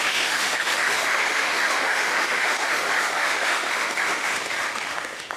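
Audience applauding, starting all at once and fading out near the end.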